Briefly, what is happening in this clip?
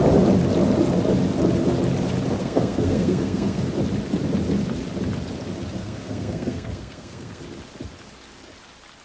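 Recorded rain with thunder rumbling.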